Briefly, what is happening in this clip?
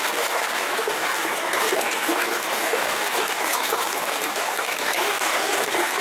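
Running water flowing and trickling steadily, a continuous splashing rush dotted with many small, quick splashes.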